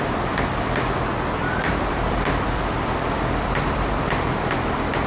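Sharp, uneven taps and clicks of writing on a board, about nine strokes spaced a third of a second to a second apart, over a low steady room hum.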